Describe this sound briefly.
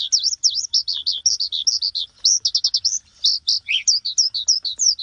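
Many small birds chirping in a dense, unbroken stream of rapid, high-pitched notes.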